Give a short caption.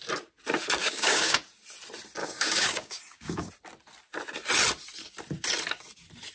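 Paper being torn by hand and rustled, in irregular bursts with a few short pauses.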